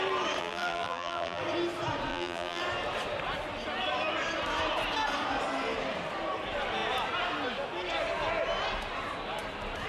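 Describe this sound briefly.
Many indistinct voices overlapping as people talk and call out across a sports hall, with a few thuds.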